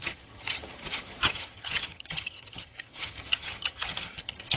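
Popin' Cookin' candy rice powder crackling as it takes up water, while fingers work the damp mixture in a plastic tray: a rapid, irregular run of small crackles and ticks.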